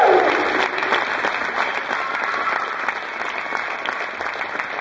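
Audience applauding, many hands clapping at once, gradually dying down. A single short falling tone sounds right at the start.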